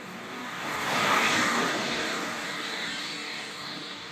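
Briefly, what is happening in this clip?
A vehicle driving past close by.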